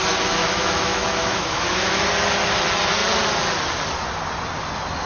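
DJI Mavic 2 Pro quadcopter's propellers buzzing as it hovers down to be caught by hand. The pitch dips about one and a half seconds in, rises again, then the buzz grows softer near the end.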